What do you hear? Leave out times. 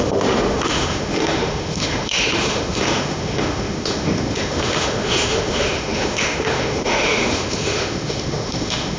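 Close-miked chewing and biting of a person eating spicy instant noodles and chicken, with sharp mouth clicks and smacks now and then.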